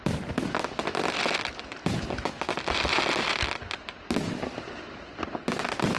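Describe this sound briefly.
Aerial fireworks shells bursting overhead in a barrage of sharp bangs and dense crackling.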